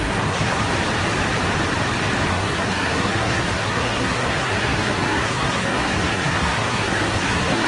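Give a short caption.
Steady, loud din of a hall of shaking-table concentrators running, with wash water flowing over the riffled decks.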